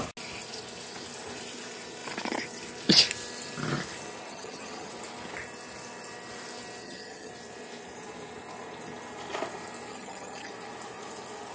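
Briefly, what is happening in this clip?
Toy play sink's faucet running, a thin stream of water splashing into the basin over a faint steady hum. A few sharp knocks stand out.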